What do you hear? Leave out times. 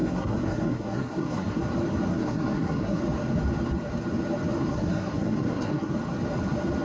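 Cabin noise of a Boeing 737-700 taxiing: the CFM56 turbofans hum steadily at low thrust, with several steady tones over an uneven low rumble from the wheels rolling on the taxiway.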